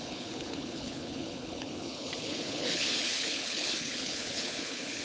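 Hot oil sizzling in a frying pan: a steady hiss that swells louder about three seconds in, with a few small pops.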